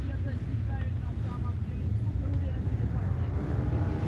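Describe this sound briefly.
Ice speedway motorcycles racing at high revs.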